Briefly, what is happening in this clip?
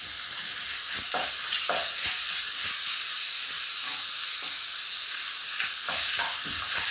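Sliced onions, green chillies and crushed ginger-garlic sizzling as they sauté in a black-coated pan, with a wooden spatula stirring and scraping through them in short strokes.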